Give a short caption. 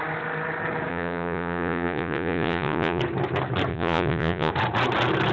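Race car with a three-rotor Mazda 20B rotary engine accelerating hard.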